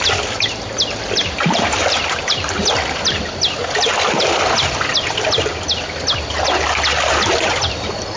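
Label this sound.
water splashing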